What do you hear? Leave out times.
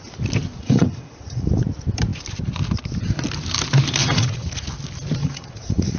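Fallen birch logs and branches being handled and tossed from a cart onto a brush pile: a series of sharp knocks and thuds of wood.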